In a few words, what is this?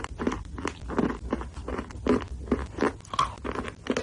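chewing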